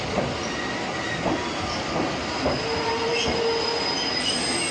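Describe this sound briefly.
Choshi Electric Railway train rolling into the platform and coming to a stop.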